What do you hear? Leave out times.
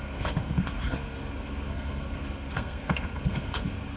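Cat flap tapping and clicking irregularly as a kitten paws at it and pushes it open with its head, the flap knocking in its frame.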